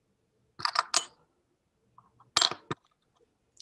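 A few short clicks and knocks of small objects being picked up and handled on a workbench. Three come close together about a second in, two more just past the middle, and a faint one near the end.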